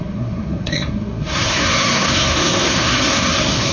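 Small toy quadcopter drone: a short beep just before a second in, then its motors and propellers spin up at about a second and a half into a steady high whirring hiss.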